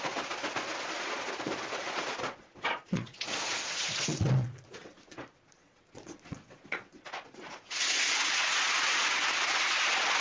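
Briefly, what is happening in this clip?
Brushes scrubbing a wet, foamy rug: a rapid, steady scratching hiss of bristles on wet pile.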